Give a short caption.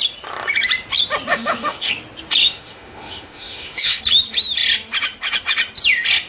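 Male Javan myna singing: phrase after phrase of rapid clicking chatter mixed with short whistled notes, with brief pauses between the phrases.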